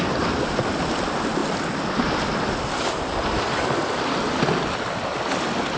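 Colorado River whitewater rushing through a rapid, with waves splashing over the bow of a packraft. It is a steady, loud rush of water.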